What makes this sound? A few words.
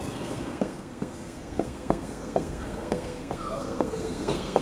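stylus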